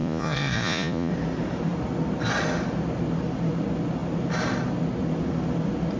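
A man's pained gasping breaths, three of them about two seconds apart, over a steady low hum.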